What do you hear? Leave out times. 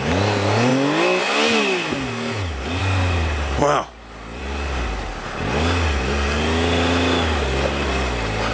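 Triumph Explorer XCa's three-cylinder engine under way at low speed on a rough dirt trail.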